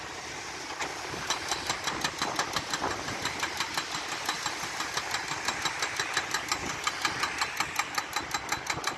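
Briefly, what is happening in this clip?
Hydraulic breaker hammer on a wheeled excavator pounding and breaking up asphalt road surface.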